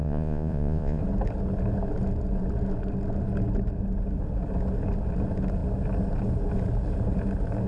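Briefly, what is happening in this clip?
Steady rush of wind on the microphone mixed with the rolling noise of a bicycle ridden at speed.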